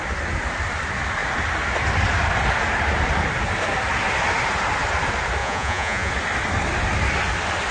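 Steady outdoor rushing noise with a fluttering low rumble of wind buffeting the phone's microphone.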